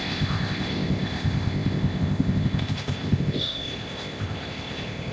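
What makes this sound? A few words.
motor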